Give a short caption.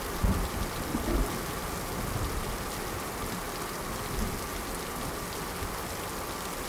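Steady heavy rain hissing.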